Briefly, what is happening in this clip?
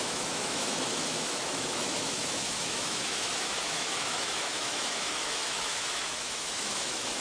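WashTec SoftWash car-wash gantry at work: water spraying and the rotating brushes sweeping over the car make a loud, steady rushing hiss. The hiss swells several times.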